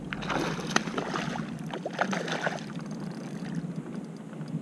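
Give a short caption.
A hooked bass thrashing and splashing at the surface right beside a kayak, in two bursts of splashing.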